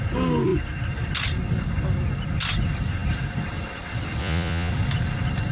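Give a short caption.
Lion calling.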